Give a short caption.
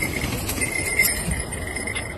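Light metallic jingling and clinking.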